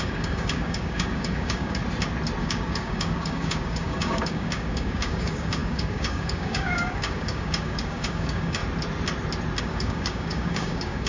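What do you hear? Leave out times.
Countertop rotisserie oven running, with a low steady hum and a fast, even mechanical ticking throughout.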